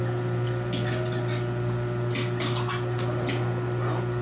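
A metal fork clinking a few times on a dinner plate during a meal: a handful of short sharp clicks, bunched around the middle, over a steady low electrical hum.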